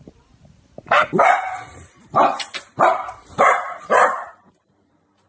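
Dachshund puppy barking: a string of about six short barks, starting about half a second in and coming at an even pace of roughly one every half second or so.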